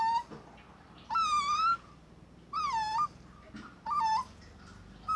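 Young puppy whining in a run of five high-pitched cries, each about half a second long and roughly a second apart, the pitch swooping up and down within each cry.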